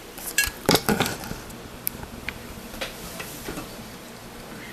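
Handling noise as a camera is set in place: a few sharp knocks about a second in, the loudest two close together, then faint small clicks and rustling over quiet room tone.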